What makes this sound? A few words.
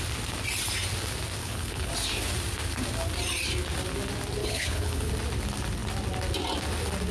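stir-frying rice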